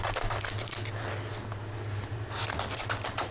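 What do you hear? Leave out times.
Leatherman Raptor trauma shears cutting through a jeans leg.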